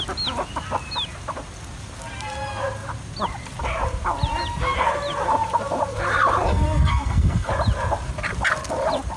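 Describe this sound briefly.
A flock of free-range chickens clucking and calling continuously as they feed.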